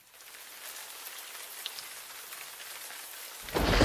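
Rain falling, fading in as a steady hiss, then a loud clap of thunder breaking in near the end.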